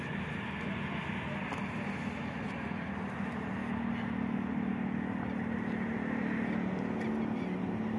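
A steady low machine hum, a little stronger in the second half.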